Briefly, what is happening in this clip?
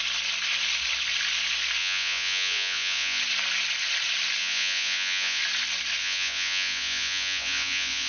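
Barracuda steaks sizzling steadily in hot oil in a non-stick frying pan, with a slotted spatula scraping and shifting the pieces as they are turned.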